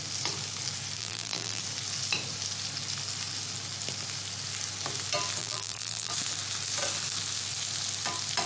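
Sliced leeks sizzling in sunflower oil in a frying pan, with a spoon clicking and scraping against the pan now and then as they are turned over.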